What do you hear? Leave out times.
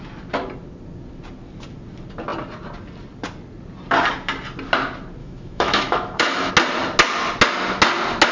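Hammer blows on the sheet-steel 1935/36 Ford dash held against an anvil, hammering a torn, badly cut seam back together.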